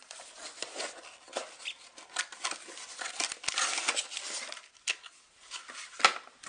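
Cardboard mailer box being handled and opened by hand: flaps rustling and scraping, with scattered light clicks and one sharper knock near the end.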